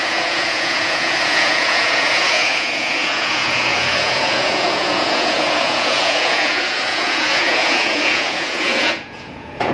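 Handheld high-pressure water spray gun jetting water onto a screen-printing mesh in a washing booth, a steady hiss that cuts off abruptly about eight and a half seconds in as the trigger is released. A single knock follows shortly after.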